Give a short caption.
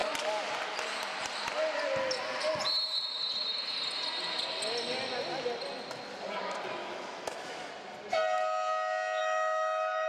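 Basketball game play in a large sports hall: a basketball bouncing on the hardwood court, with many short knocks and players' voices calling out.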